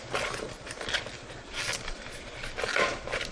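Latex 260 twisting balloon being handled: faint rubbing and rustling with small scattered clicks, a sharp snap a little over two and a half seconds in and a smaller one just after.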